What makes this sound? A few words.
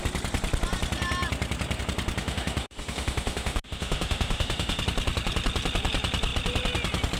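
engine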